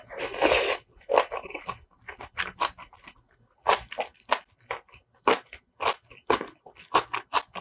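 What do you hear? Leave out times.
Close-miked chewing of soft braised kimchi and rice: wet mouth smacks and clicks in a quick, irregular run.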